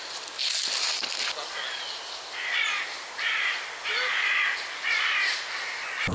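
A short rustle about half a second in, then a bird cawing four times, each call harsh and about half a second long, less than a second apart. A low rumbling noise comes in just before the end.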